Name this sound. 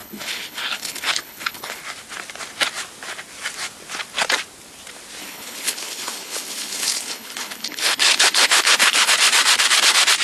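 sanding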